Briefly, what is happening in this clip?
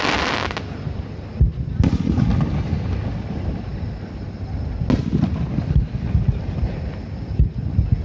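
Aerial firework shells bursting, about eight sharp bangs at uneven intervals with a low rolling rumble between them.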